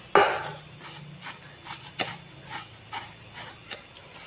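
Metal fork tapping and scraping on a plastic plate as breadcrumbs are worked over fish fingers: one sharp click about a third of a second in, then faint light ticks and scrapes, a few a second.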